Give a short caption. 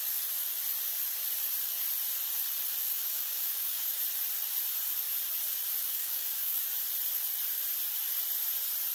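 Steady, loud high hiss of compressed air from a pneumatic tool, run while undoing water pump bolts.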